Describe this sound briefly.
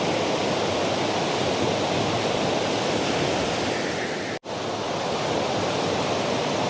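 Fast-flowing river water rushing steadily.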